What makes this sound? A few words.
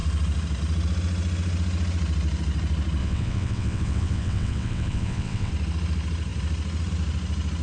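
motorcycle engine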